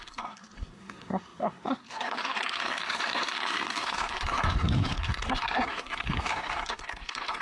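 Ducks dabbling in a shallow metal tray of water, their bills splashing and slurping through the water and greens in a dense, crackly wet chatter that starts about two seconds in, after a quieter opening with a few short soft sounds. A dull low knock sounds about five seconds in.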